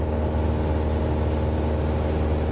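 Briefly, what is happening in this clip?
Cessna 172's piston engine and propeller droning steadily at an even pitch and level, heard from inside the cockpit.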